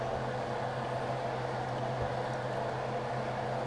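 Gas cooking burner running steadily under the pot: a constant rushing noise with a low hum.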